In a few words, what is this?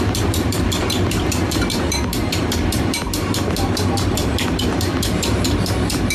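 chopsticks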